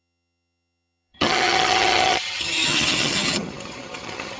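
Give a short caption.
A few keyboard clicks.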